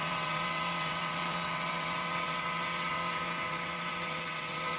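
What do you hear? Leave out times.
Surface planer (jointer) running steadily, a constant motor and cutter-block hum and whine, as small strips of tulip wood are fed along its fence.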